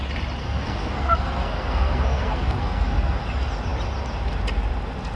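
Geese honking faintly among waterfowl on the water, over a steady low rumble.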